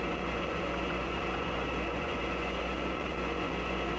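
Milling machine spindle running with an end mill side-cutting a hex flat into 4140 steel, a steady, even machining noise.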